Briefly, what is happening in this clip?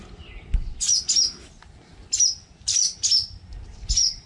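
Small birds chirping in short, high calls, over and over.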